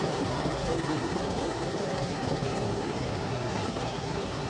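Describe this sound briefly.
Diesel locomotives passing at close range, engines running with a low steady drone under wheel and rail noise.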